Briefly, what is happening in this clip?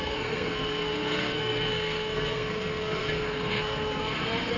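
iRobot Scooba 230 robotic floor mop running: a steady motor whine whose pitch wavers slightly, with a few soft ticks.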